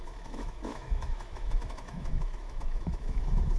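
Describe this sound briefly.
KTM 300 XC-W two-stroke dirt bike engine revving up and down as it is ridden over rough trail, with clattering knocks from the bike over the ground.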